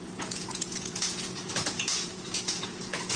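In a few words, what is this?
dog claws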